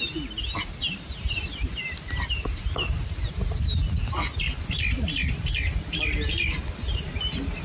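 Small birds chirping and twittering: many short, high calls scattered throughout, over a low steady rumble and a few faint clicks.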